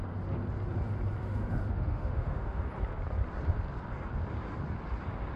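Twin-engine jet flying overhead on approach to land: a steady, even jet roar, mixed with wind buffeting the microphone.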